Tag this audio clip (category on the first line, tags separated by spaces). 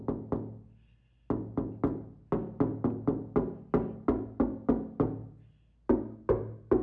Sound effects > Human sounds and actions
Window Banging Hand Knuckles